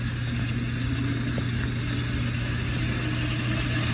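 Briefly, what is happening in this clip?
Child-size dirt bike's small motor running.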